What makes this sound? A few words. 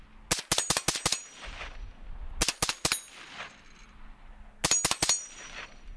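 carbine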